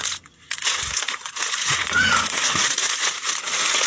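Plastic Magic Sarap seasoning sachets crinkling and rustling as a strip of them is lifted and shifted by hand among other packets.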